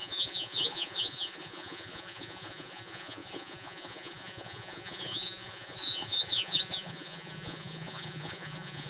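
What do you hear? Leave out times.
Steady trickling water.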